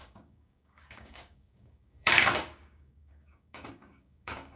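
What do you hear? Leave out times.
Removable spring-steel print sheet of a Prusa 3D printer and the printed plastic rings being handled: a string of irregular clacks, knocks and snaps as the sheet is lifted off the magnetic bed and flexed to free the parts.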